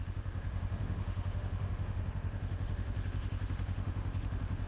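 2023 Kawasaki Ninja 400's parallel-twin engine idling steadily with a rapid, even low pulse.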